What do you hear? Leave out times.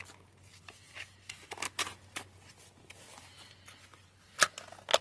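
Hard plastic seat belt guide from a 1990 Pontiac Firebird being bent and pried over the belt's metal base by hand: irregular clicks, snaps and rubbing of plastic.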